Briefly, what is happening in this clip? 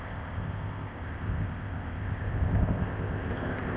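Street traffic and road noise heard from a moving rider, with wind rushing over the microphone.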